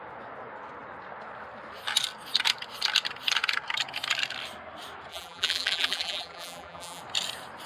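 Aerosol spray-paint can, a Montana Gold, hissing in a run of short, quick bursts as lines are sprayed onto a wall. The bursts start about one and a half seconds in, come thickly for a couple of seconds, then return in a few shorter groups near the end.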